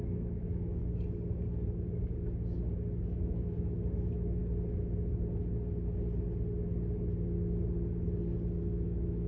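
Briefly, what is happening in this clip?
Inside a Class 195 CAF Civity diesel multiple unit on the move: the underfloor diesel engine and ZF Ecolife gearbox running at a steady note over a low rumble from the wheels and track.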